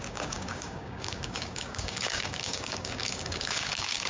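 Foil booster pack wrapper crinkling as it is handled and torn open: sparse crackles at first, then denser and louder rustling through the second half.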